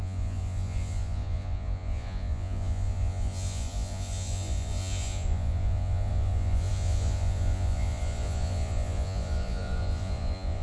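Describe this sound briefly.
MBTA commuter rail diesel locomotive approaching slowly, its engine a steady low drone that grows louder as it nears.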